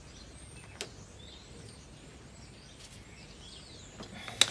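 Small clicks from an insulated screwdriver tightening the terminal screws of a 240 V hookup socket: a light click about a second in and a short cluster of sharper clicks near the end. Faint birdsong chirps throughout.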